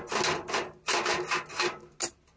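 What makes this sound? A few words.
hammer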